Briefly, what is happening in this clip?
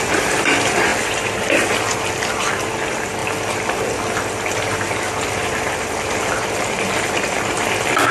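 Coconut-milk fish curry simmering in a pan with a faint, steady bubbling.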